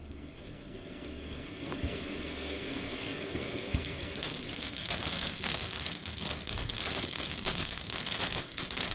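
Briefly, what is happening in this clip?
"Face Off" ground fountain firework spraying sparks: a hiss thick with rapid crackles.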